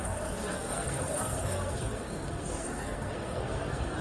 Istanbul, Beyoglu - Nightlife - Streetwalk at night
Hasnun Galip Sokak, Beyoğlu/Istanbul Province, Turkey, 8 August, 22:30